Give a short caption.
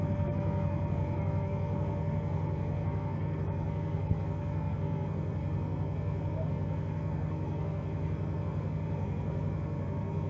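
The Cummins ISM 10.8 L six-cylinder diesel of a 2003 Pierce Quint ladder fire truck running steadily at an even speed, with a thin steady whine over the engine sound.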